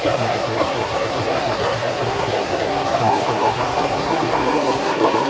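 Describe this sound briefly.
Fellows Hydrostroke FS 400-125 CNC gear shaper running: a steady mechanical drone.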